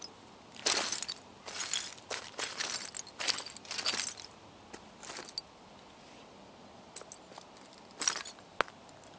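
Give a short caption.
Timberland boots stomping on shards of broken plates on dirt, each stomp a sharp crunch with clinking fragments.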